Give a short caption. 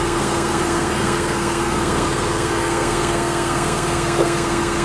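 Stationary engine running steadily while it drives a wood crusher grinding wood offcuts into sawdust, with a few faint sharp knocks.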